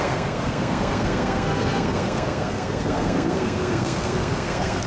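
Steady outdoor street noise, a low rumble with faint distant voices, fading out at the very end.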